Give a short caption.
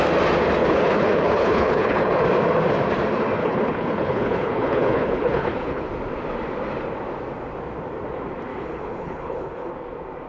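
DD51 diesel-hydraulic locomotive with a hopper wagon passing close.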